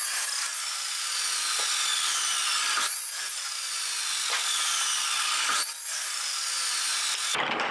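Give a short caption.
Sliding compound miter saw running and cutting pine strips in a series of crosscuts, its whine falling in pitch again and again as the blade winds down between cuts.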